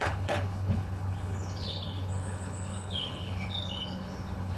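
Two sharp knocks in quick succession, then faint birdsong outdoors: a falling chirp and a few short, high whistled notes, over a steady low hum.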